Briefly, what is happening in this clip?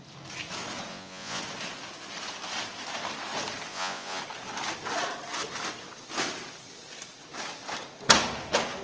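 Graco airless paint sprayer spraying.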